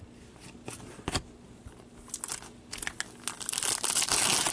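Foil wrapper of an Upper Deck Trilogy hockey card pack crinkling and tearing as it is pulled open. It starts with a couple of light clicks and scattered crackles, then builds into steady loud crinkling over the last second and a half.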